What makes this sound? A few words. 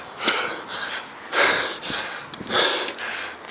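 breathing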